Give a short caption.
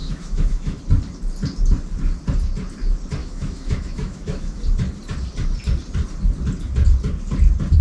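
Marker pen drawing short tally strokes on paper, an irregular run of quick, soft ticks and scratches.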